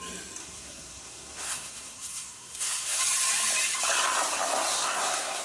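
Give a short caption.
Sloan flushometer toilet flushing.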